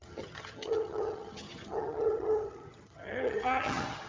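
Young chimpanzee calling in a few drawn-out hoots. The last call, near the end, is higher and louder.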